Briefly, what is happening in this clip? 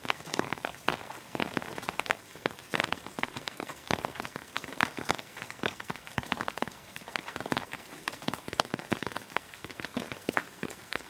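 Heavy rain falling, a dense, steady patter of drops.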